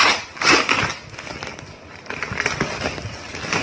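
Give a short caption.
Plastic sacking rustling and crinkling as a wrapped cardboard box is handled.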